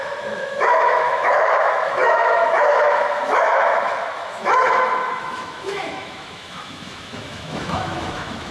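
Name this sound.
dog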